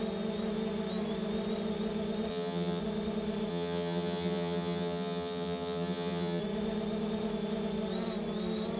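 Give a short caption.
A 3DR Solo quadcopter's four electric motors and propellers whining steadily, heard through the camera on the drone, with a few slight dips in pitch.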